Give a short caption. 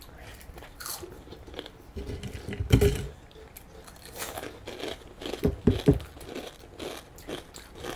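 Two people eating: chewing and smacking mouthfuls of rice and rajma eaten by hand, with many small wet clicks of the mouth.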